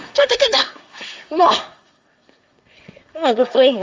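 A person's voice in several short, high-pitched bursts with pauses between them, with a quiet stretch in the middle.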